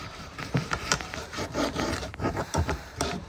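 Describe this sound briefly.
Knife and fork scraping and clicking against a plate as a T-bone steak is cut, with scattered sharp clinks, a few of them loud.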